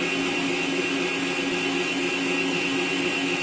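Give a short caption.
Sokany planetary stand mixer starting up and whisking with its wire whisk, being turned up through its speed settings: the motor whine rises in pitch in several steps and grows louder.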